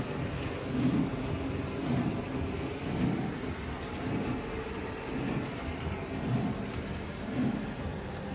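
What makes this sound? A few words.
paper cutting machine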